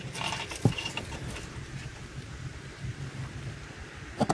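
Screwdriver turning a small stainless steel bolt into a brass gas fill-point housing: a cluster of light metal clicks and scrapes with brief squeaks in the first second and a half, then two sharp clicks near the end.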